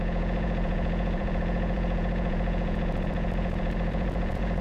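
Volvo Penta 2030 three-cylinder marine diesel idling steadily, run up to operating temperature so the oil is warm before it is drained.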